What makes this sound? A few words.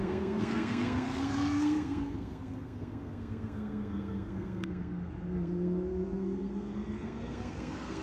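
race car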